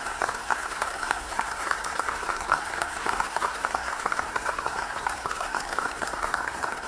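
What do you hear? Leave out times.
Audience applauding.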